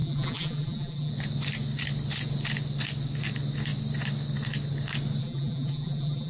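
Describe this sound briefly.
Small Phillips screwdriver turning tiny screws into a plastic butane torch lighter housing.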